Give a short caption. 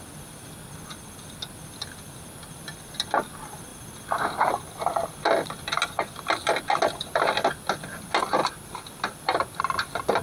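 Plastic clicks, taps and rattles from a clear multi-compartment plastic box being handled, its small lids and drawers knocking.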